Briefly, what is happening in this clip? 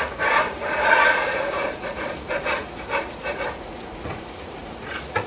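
Kitchen utensils clinking and scraping against cookware.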